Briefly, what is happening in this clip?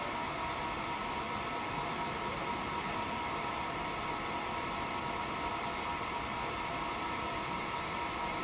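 CNC wood lathe running steadily: an even machine noise with a constant high-pitched whine.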